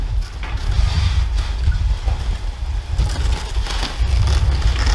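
Snowshoes crunching through deep snow in slow, uneven steps, over a steady low rumble.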